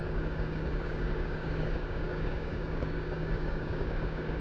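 BMW K1600 motorcycle's inline-six engine cruising steadily at highway speed, a constant hum under a steady rush of wind and road noise.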